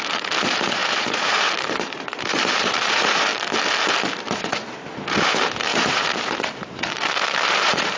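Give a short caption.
Aerial firework shells bursting in quick succession, a dense barrage of overlapping bangs with continuous crackling from the bursting stars.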